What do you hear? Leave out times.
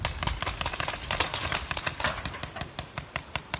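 Paintball markers firing: a few single sharp pops.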